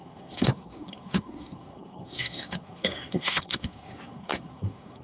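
Handling noise from a trading-card pack being opened by gloved hands: scattered crinkles and rustles of the pack wrapper, with sharp clicks of cards being handled.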